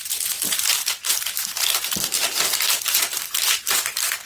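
Plastic packets of seed beads crinkling as they are opened and unwrapped by hand, a dense run of irregular crackles.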